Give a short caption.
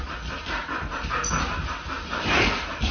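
A dog panting rapidly and steadily, with a few soft knocks from movement on the wooden floor.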